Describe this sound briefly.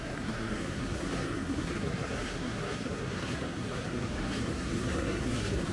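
Ocean surf breaking and washing up a sandy shore, swelling and easing, with wind buffeting the microphone.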